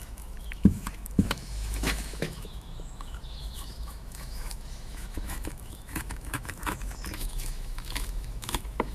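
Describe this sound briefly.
Filleting knife cutting along a pollock on a plastic cutting board: a run of small irregular clicks and crackles as the blade works through the flesh and over the bones.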